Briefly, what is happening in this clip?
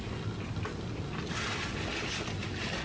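A person chewing and crunching fried food, mostly French fries.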